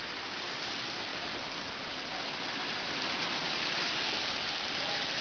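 Steady hiss of street traffic on a wet road, tyres on wet tarmac mixed with engines, getting a little louder about halfway through.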